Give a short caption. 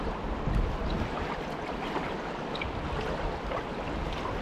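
Steady rushing of a large river, with wind buffeting the microphone as a low, wavering rumble. A few faint small clicks come through.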